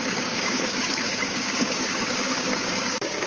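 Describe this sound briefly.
Water spraying from a PEX pipe with drilled holes into a plastic live well, a steady rushing and splashing as the tank fills and the water is aerated.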